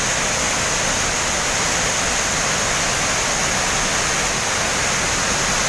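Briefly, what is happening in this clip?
Rushing floodwater, a loud steady roar.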